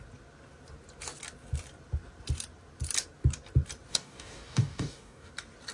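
Paper and stationery being handled on a desk: quiet, irregular small clicks and soft taps, about a dozen spread over a few seconds.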